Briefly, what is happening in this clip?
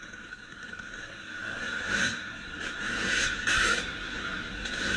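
Dirt bike engine running on a trail ride, its pitch rising and falling with the throttle.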